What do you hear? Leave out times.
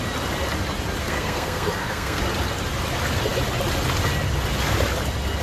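Floodwater sloshing and churning around people wading through a flooded street, an even wash of water noise over a steady low rumble.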